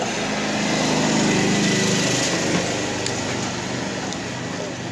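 A small engine running, growing louder to a peak about two seconds in and then slowly fading.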